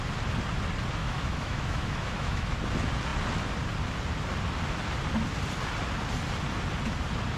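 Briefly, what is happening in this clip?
Steady noise of a severe tropical storm: heavy rain and strong wind, with the wind rumbling on the microphone.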